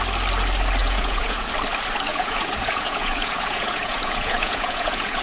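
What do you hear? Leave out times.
Water poured over a baby in a bath and splashing off skin and floor: a faint, steady splashing and trickling.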